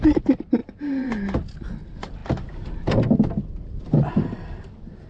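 Irregular knocks and thumps against a small outrigger fishing boat as a freshly caught fish is handled, with a short falling hum about a second in.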